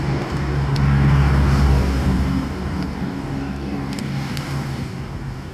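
Low engine rumble of a vehicle running in the background, swelling about one and a half seconds in and then slowly fading, with a few faint clicks.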